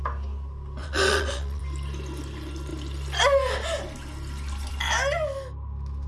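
A woman gasping and groaning in pain, four strained cries about a second and a half apart, over water running from a sink tap and a steady low drone.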